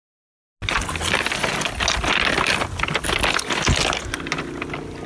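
Stones and pebbles clicking and crunching underfoot, a quick irregular run of sharp clacks that starts abruptly about half a second in and thins out near the end.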